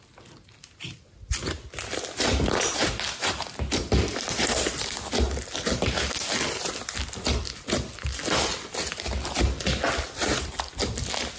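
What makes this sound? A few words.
slime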